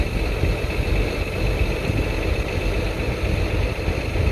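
Steady low rumble of an engine idling, with no distinct knocks or clicks over it.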